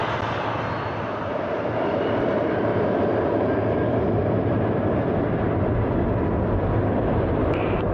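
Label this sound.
jet engine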